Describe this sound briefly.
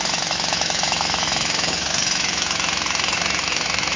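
Makita HM1306 electric demolition hammer chiselling into concrete, a steady rapid hammering.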